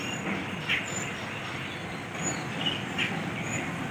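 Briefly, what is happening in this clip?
Water sloshing and splashing in a steel bowl as raw mutton pieces are rinsed and turned by hand, with irregular small splashes.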